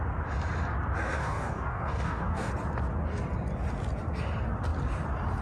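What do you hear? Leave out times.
A climber's heavy, out-of-breath breathing close to the microphone after a steep ascent, over a steady low rumble.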